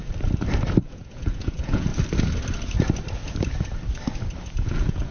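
Mountain bike rattling and thudding over a rough, rocky trail: irregular knocks and clatter from the bike as it jolts, over a constant low rumble of wind on the body-mounted camera's microphone.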